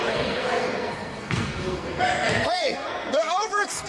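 Basketball game sounds in an echoing gym: crowd chatter and a ball being dribbled on the hardwood court. From about halfway through come high squeals that bend up and down in pitch.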